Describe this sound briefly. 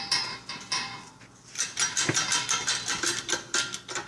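Hydraulic bottle jack in a shop press being pumped by its handle to press a riding mower wheel hub off its axle.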